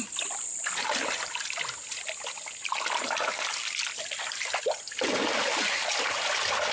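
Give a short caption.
Shallow, muddy pond water splashing and sloshing as hands grope through it and legs wade while catching fish by hand. The splashing comes in irregular bursts.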